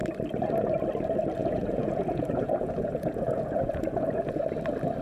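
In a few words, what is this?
scuba bubbles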